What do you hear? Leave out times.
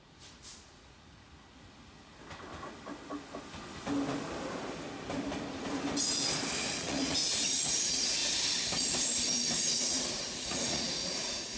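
Locomotive-hauled freight train passing close by, building up as it leaves the tunnel.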